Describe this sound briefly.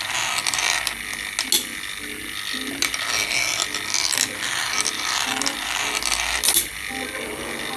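Small 3D-printed marble machine running: steel balls rolling and rattling down the plastic zig-zag ramps over a steady mechanical whir from the lift.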